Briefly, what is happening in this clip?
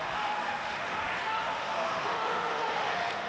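Crowd of spectators at a climbing competition making a steady hubbub of many voices.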